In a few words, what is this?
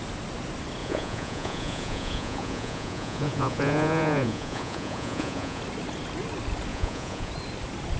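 insects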